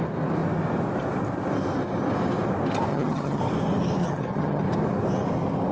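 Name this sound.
car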